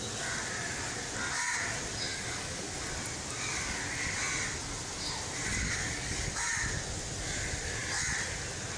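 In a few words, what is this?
crow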